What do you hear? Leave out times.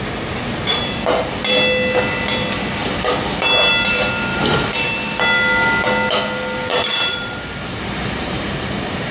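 A steel spoon stirring in a steel kadai.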